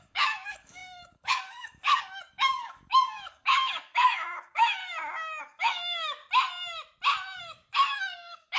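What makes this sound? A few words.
dog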